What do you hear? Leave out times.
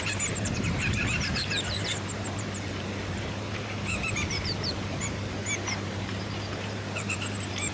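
Black-backed fairy-wren calls: high, rapid trills in four short bursts.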